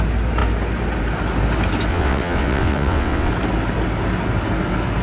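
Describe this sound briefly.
Heavy diesel earthmoving machinery running steadily, with a few short knocks along the way.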